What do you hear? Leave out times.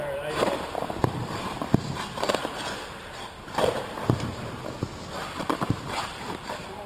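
Hockey goalie's skate blades scraping and carving on the ice during crease movement drills, with a series of sharp knocks as stick and pads hit the ice.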